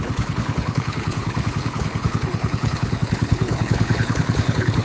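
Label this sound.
diesel engine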